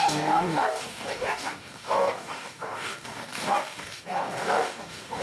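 Dogs fighting, barking in short bursts about once a second, after a longer pitched cry right at the start.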